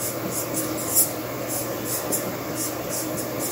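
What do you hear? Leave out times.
Marker pen writing on a whiteboard in many short, faint strokes, over a steady low room hum.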